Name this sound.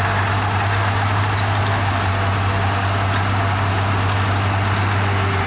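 bulldozer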